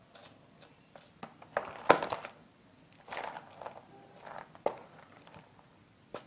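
Hands rummaging in a small clear plastic tackle box: scattered sharp clicks and short rattles of plastic and small fishing tackle, the loudest click about two seconds in.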